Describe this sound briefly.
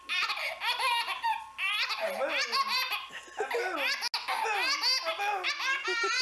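A baby laughing hard in repeated high-pitched belly-laugh bouts with short breaths between them.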